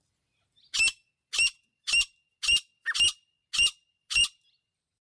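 Female grey francolin calling: seven short, sharp, harsh calls in an even series, about two a second.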